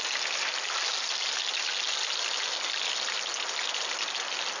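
Battered trout pieces sizzling and crackling in a pan of hot oil, the fish just dropped in; a steady, dense crackle.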